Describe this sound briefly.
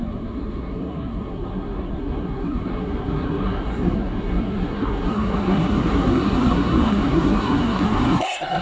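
Freight train approaching and running through a station at speed.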